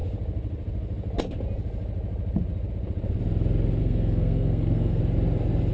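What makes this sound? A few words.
vehicle engine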